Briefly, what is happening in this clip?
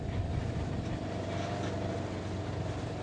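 Side-by-side utility vehicle driving slowly over a gravel ranch road, heard from inside its open cab: a steady engine drone with the body and cab rattling over the bumps.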